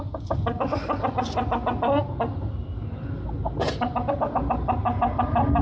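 A chicken clucking in two fast runs of short notes, about ten a second, each run lasting around two seconds.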